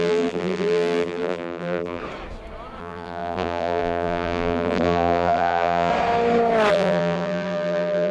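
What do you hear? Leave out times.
Rally cars at speed on a gravel stage, engines revving hard and repeatedly rising and falling in pitch through gear changes.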